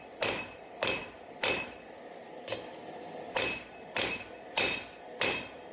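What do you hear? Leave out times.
A 32-ounce hammer striking hot half-inch square steel bar on an anvil, forging a taper.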